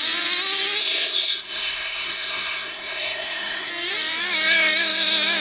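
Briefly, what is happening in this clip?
Radio-controlled model cars' motors revving, their pitch rising and falling again and again as the cars speed up and slow down over the grass.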